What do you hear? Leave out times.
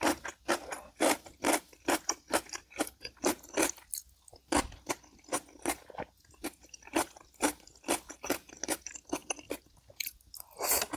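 A person chewing and crunching food in a steady run of quick bites, with a couple of short pauses.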